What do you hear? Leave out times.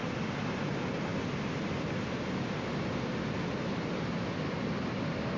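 Floodwater rushing steadily through a desert wash, a constant, even rush of water.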